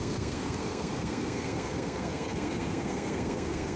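Ocean surf breaking and washing up a sandy beach, a steady rush of water, with a low rumble of wind buffeting the microphone.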